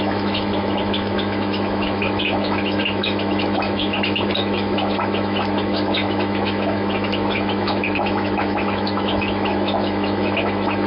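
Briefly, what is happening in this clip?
Steady low hum of aquarium equipment, with continual small crackles and ticks of bubbling water.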